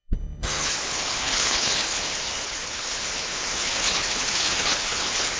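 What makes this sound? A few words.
static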